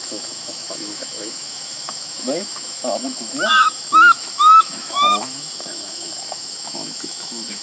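Steady high drone of forest insects, with four short rising-and-falling calls in quick succession about three and a half seconds in, the loudest sounds here.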